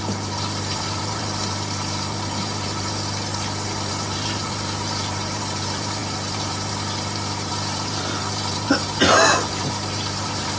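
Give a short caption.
Hotpoint Liberator 1826 washing machine filling for its last rinse: water running in through the drawer and down into the drum, over a steady low hum.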